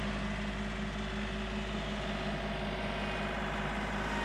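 John Deere compact tractor engine idling, loud and steady throughout.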